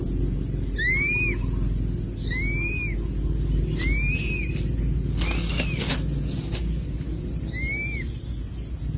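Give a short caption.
Crested serpent eagle chick giving begging calls as it is fed.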